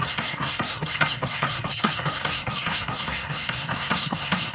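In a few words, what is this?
power hacksaw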